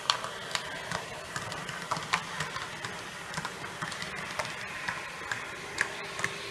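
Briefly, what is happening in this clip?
H0 model railcar rolling over the layout's track, its wheels giving faint, irregular clicks as they cross rail joints and turnouts.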